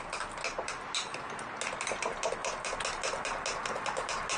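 A utensil stirring a thick mayonnaise sauce in a small ceramic bowl, clicking and tapping against the bowl in quick, irregular strokes, several a second.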